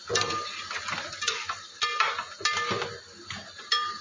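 A slotted spatula stirring chicken pieces in a metal pot, with irregular scrapes and knocks against the pot, some followed by a brief ring, over a light sizzle of the chicken cooking in oil and soy sauce.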